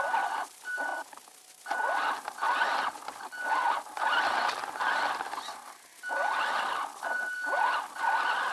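WLtoys 10428 RC truck's electric motor and drivetrain whining in surges as the throttle is worked, the pitch rising with each surge, with short lulls between. A thin steady high whine comes and goes.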